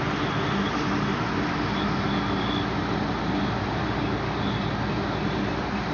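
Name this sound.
tugboat engine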